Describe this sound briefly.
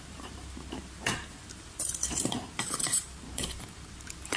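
Clicks, taps and scrapes of a heated metal spoon being pushed and worked through a plastic can lid to open a coin slot.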